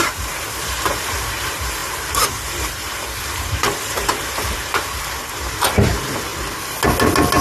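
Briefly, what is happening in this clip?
A spoon stirring curry in a pot on a portable gas stove, with scattered clicks and scrapes of the spoon against the metal over a faint sizzle.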